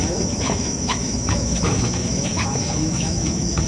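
Steady high chirring of night insects, with a few short, sharp scuffs and knocks from players on a hard outdoor basketball court.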